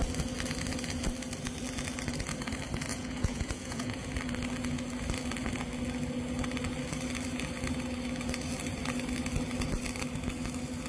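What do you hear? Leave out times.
Flux-cored arc welding with CO2 shielding gas: the arc's steady frying crackle and hiss as the final-layer (cap) pass is laid, over a steady low hum.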